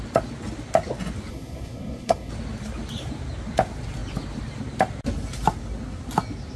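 Chopping: about seven sharp, irregularly spaced strikes, each a short knock.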